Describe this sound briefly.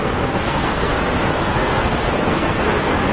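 Propellers and brushless motors of a 5-inch FPV quadcopter, heard through the onboard RunCam Split 2 camera's microphone as a loud, steady rushing hiss with a faint steady whine under it.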